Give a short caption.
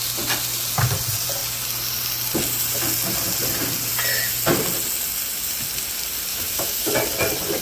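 Propane torch with a handheld broiler attachment burning with a steady hiss.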